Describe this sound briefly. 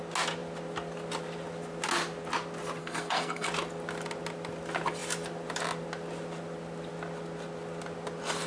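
Scattered sharp clicks and knocks of a PlayStation 4's plastic casing and panels being handled and shifted during disassembly.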